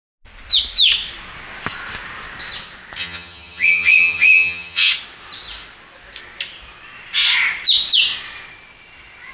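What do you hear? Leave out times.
Birds calling outdoors: short chirps in quick runs of two or three, repeated throughout, with harsher rasping calls between them.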